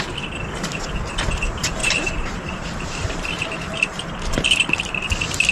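Outdoor ambience: a steady, pulsing high-pitched chirring with scattered light clicks and rattles.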